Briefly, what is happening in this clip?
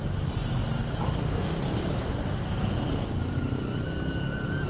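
Steady low rumble of street traffic and vehicle engines.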